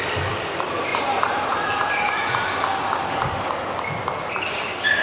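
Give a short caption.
Badminton hall ambience during doubles play: shoes squeaking on the court mats and rackets striking shuttlecocks, over a steady murmur of voices echoing in the large hall.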